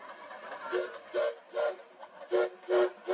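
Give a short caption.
Steam whistle of the DT668 steam locomotive, a two-note chord sounded in a long run of short toots.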